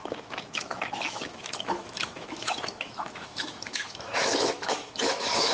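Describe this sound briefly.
Close-miked wet chewing and lip-smacking of sauce-glazed eel and rice noodles: a fast run of small sticky clicks.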